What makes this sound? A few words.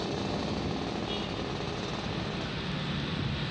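vehicle engine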